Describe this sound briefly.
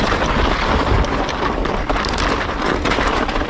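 Mountain bike riding over a snow-covered trail: continuous crunching and crackling of the tyres through snow, mixed with rattling from the bike.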